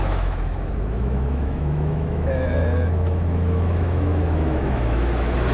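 City bus engine running close alongside, a steady low rumble, with a brief high squeal about two and a half seconds in.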